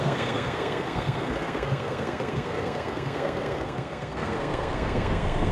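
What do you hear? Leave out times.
Model Class 37 diesel locomotive's Hornby HM7000 sound decoder playing diesel engine sound through a small onboard speaker, mixed with the model train's wheels clicking and rolling over the track. The sound swells and fades as the train passes, changing abruptly at cuts between shots.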